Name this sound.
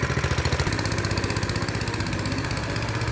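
go-kart engine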